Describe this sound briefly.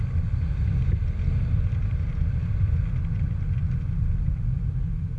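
Steady low rumble of wind buffeting a moving camera's microphone.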